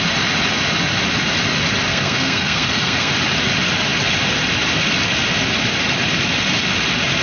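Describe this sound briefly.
Steady mechanical rushing hiss of running lab equipment.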